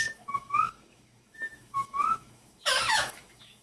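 A pet parrot whistling a short two-note phrase twice, a flat note followed by a rising one, then a loud harsh burst about three seconds in.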